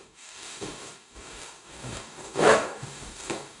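Thin plastic sheeting (Sherwin-Williams tube plastic) crinkling and rustling as it is pulled off its roll in the dispenser box, with one loud rustle about two and a half seconds in.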